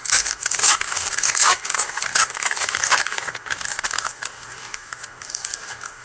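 Plastic wrapper of a football trading card pack crinkling and tearing as it is ripped open by hand and the cards are slid out. The crinkling stops about two-thirds of the way through.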